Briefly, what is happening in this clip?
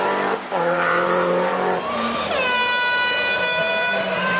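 Lancia Delta Integrale Evo hill-climb race car with a turbocharged four-cylinder engine, accelerating hard and shifting up through the gears. The pitch climbs and drops with each shift.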